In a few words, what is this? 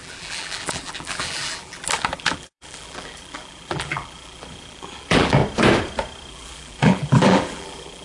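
blender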